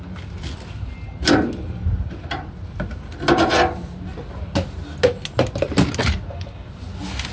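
Hands handling a washing machine's drain pump and hoses: scattered clicks and knocks, the sharpest about a second in and again around five and a half seconds in, with a short cluster of rattling near the middle.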